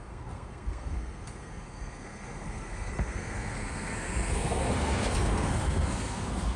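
A car driving past on the street, its tyre and engine noise swelling to a peak about halfway through and fading away near the end, over a low rumble of wind on the microphone.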